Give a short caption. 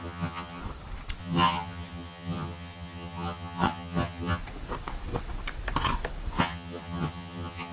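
Close-up chewing of raw cucumber: irregular wet crunches and mouth clicks.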